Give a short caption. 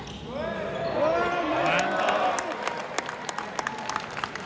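Basketball game in a large echoing gym: the ball bounces on the court amid voices.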